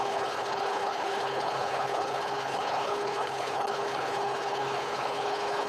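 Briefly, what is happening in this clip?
A machine running steadily: a constant mechanical hum with a steady whine and an even hiss.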